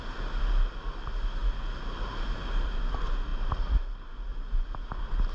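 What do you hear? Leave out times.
Foamy surf and whitewater rushing and splashing around a surfboard close to the microphone, with wind buffeting the mic as a steady low rumble.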